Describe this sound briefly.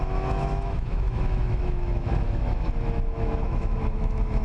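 Sports-car V8 heard from inside the cabin at full throttle on a track lap. The engine note climbs in three long rising pulls as the car accelerates, and levels off and drops back in between as the driver lifts and brakes for corners. Steady road and wind rumble runs underneath.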